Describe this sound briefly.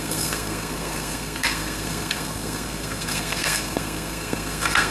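Hard plastic toy Boeing 777 airliner being handled and turned over in the hands: scattered light clicks and taps.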